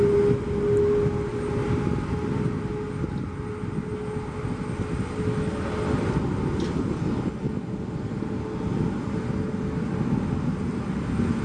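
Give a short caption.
Twin turbofan jet engines of an Embraer E-Jet freighter running at low thrust as it rolls past.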